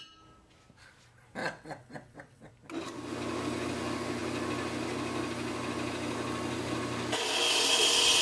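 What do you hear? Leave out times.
Ellis 1600 metal-cutting band saw's blade running through steel square tubing with a loud, steady rasp.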